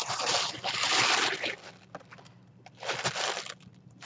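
Tissue paper crinkling and rustling as it is unfolded inside a cardboard box, in two bursts: a longer one over the first two seconds and a shorter one about three seconds in.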